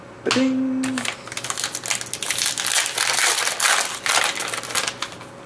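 Foil wrapper of a hockey card pack being pulled open and crinkled, a dense crackling that starts about one and a half seconds in and lasts some three and a half seconds. A short sung 'ba-ding' comes just before it.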